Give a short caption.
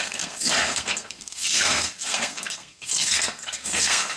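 Straw broom sweeping a concrete floor in repeated strokes, with wooden scraps clattering as they are pushed along.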